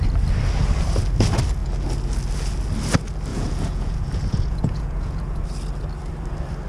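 Wind buffeting the microphone in a steady low rumble, with a couple of sharp knocks about one and a half and three seconds in.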